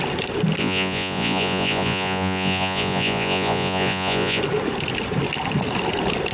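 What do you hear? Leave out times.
Underwater reef ambience: a steady wash of water noise with frequent sharp, irregular crackling clicks.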